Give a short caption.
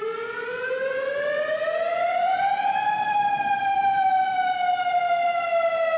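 Outdoor civil defense warning siren sounding a wail.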